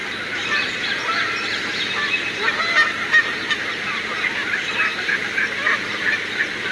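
A dense chorus of many birds calling at once: short, overlapping calls that go on without a break, with a few single calls standing out a little louder around the middle.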